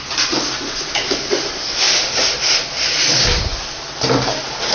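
Cardboard boxes being handled: flaps and box edges scuffing and knocking, with a sharp knock at the start and a dull thump about three and a half seconds in.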